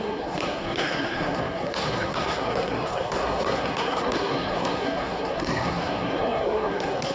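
Badminton doubles rally: a quick run of sharp racket-on-shuttlecock hits that stops shortly before the end, over the murmur of voices in a large sports hall.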